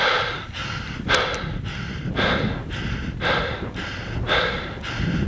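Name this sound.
breathing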